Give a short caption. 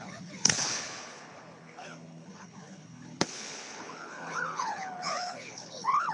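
Fireworks going off in a steady sequence.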